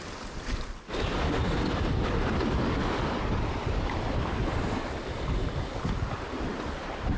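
Wind buffeting the microphone over sea waves washing against a rock shore, a steady rushing with gusty low rumbles that dips briefly about half a second in.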